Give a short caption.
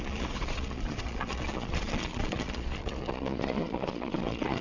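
Mountain bike riding a rough technical trail, heard from an on-board GoPro.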